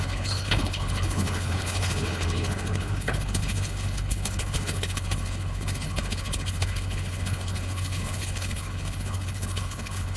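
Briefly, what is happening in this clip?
Bobcat compact tractor's diesel engine running steadily under load, driving a heavy-duty 1970s brush hog (rotary cutter) through tall grass.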